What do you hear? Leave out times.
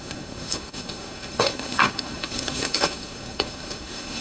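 Paper pages being leafed through and shuffled on a lectern: short, scattered rustles and light taps against near silence.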